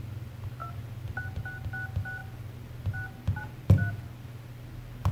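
iPhone 8 Plus dialer keypad playing short two-tone keypad beeps as digits are tapped in, about eight in quick succession, with a few soft taps and one sharper knock about four seconds in.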